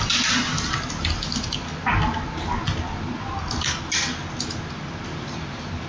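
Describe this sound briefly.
Computer keyboard keys clicking in irregular runs of typing.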